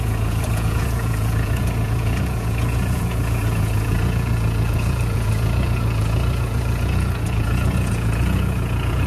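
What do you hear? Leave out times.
Tractor diesel engine running steadily while pulling a seed drill through a field during sowing.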